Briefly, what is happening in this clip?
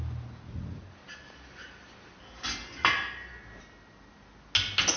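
Metal hand tools clinking and clattering in irregular bursts on a Vespa GS 150 engine's cylinder and head, as pliers and a torque wrench are worked on it.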